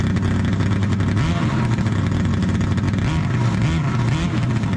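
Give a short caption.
Two-stroke twin engine of a homemade jet surfboard running with no exhaust fitted.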